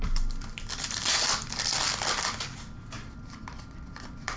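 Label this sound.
card pack wrapper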